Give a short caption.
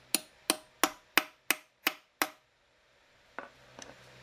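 Hand tools working on the metal case of a Toyota E153 transaxle.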